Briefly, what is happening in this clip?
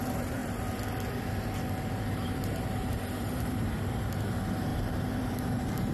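A steady, low engine drone with an even hum, holding without distinct events.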